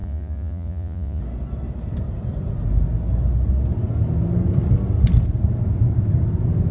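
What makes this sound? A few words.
car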